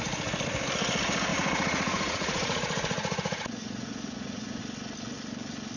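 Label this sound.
rail bike engine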